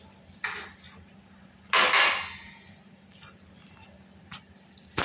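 Hands working cookie dough in a glass bowl of semolina: a few separate scrapes and knocks against the glass. The loudest is a rasp about two seconds in, and a louder clatter comes near the end.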